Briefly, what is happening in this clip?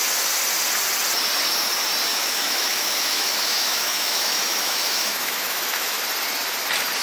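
A river flowing steadily.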